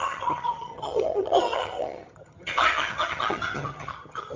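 A toddler laughing, in two long bursts with a short lull between them.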